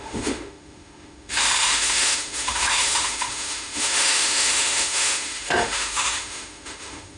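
Clear plastic bag crinkling and rustling as a stainless steel cooking pot is pulled out of it, then a single sharp knock near five and a half seconds in as the metal pot is set down on the stone countertop.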